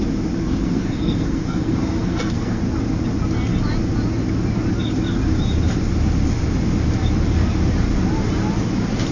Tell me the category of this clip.
Soundscapes > Other